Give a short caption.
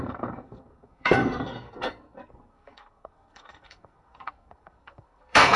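Steel HAKI scaffold parts clanking and being struck.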